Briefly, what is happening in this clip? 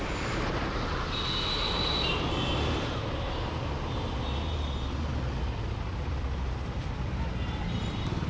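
Loud, steady engine and road noise of a moving road vehicle.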